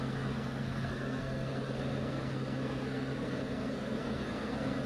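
Propeller-driven skydiving plane's engine droning steadily in flight, heard from inside the cabin: a constant low hum over a steady rush of noise.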